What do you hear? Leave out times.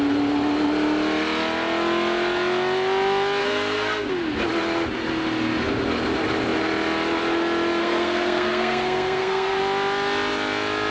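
Ford GT40 Mk1's small-block V8 heard from inside the cockpit at racing speed.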